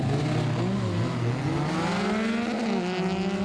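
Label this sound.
motorcycle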